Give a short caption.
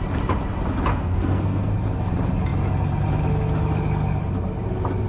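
Pickup truck engine running steadily as it tows a boat trailer slowly over sand, with a few sharp knocks and rattles from the hitch.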